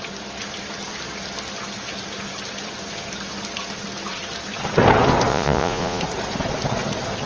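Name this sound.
thunderstorm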